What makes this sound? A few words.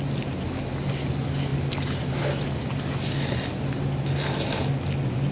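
slurping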